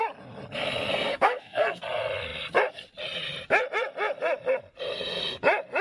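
Dogs barking and snarling in short, repeated, yelping barks with rough growling between them, a quick run of barks about three and a half seconds in; they are challenging a dog they see in a mirror.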